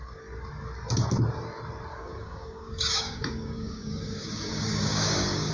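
Small metal clicks of pliers working a resistor's wire leads: two sharp clicks about a second in, and a few lighter ones about three seconds in. A soft high hiss builds near the end.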